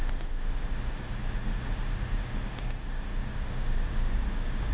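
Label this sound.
computer mouse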